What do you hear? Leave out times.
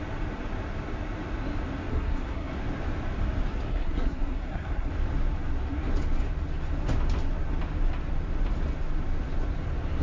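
Cab noise of a UTTZ-6241.01 (MAZ-203T) trolleybus on the move.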